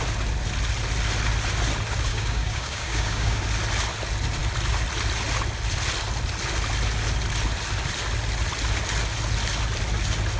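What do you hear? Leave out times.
Wind buffeting the microphone over the steady rush of water along the hull of a sailboat under way, with a low rumble throughout.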